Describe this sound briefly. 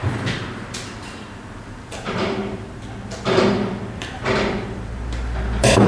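Kitchen twine being pulled through and drawn tight around a rolled porchetta as it is hand-stitched shut: a few short rasping pulls.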